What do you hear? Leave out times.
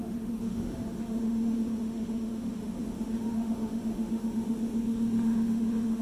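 Jay Peak aerial tram's haul rope running around the bullwheels at speed: a steady, low-pitched hum with a quick, even throb in its loudness.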